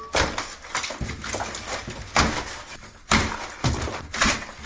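Plasterboard being broken and torn off a wall: about six irregular knocks and crunching tears, with pieces of board falling.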